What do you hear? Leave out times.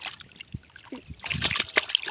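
Water splashing and sloshing in irregular bursts.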